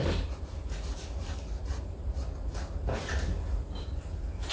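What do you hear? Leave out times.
Paintbrush bristles dragging over stretched canvas in short strokes.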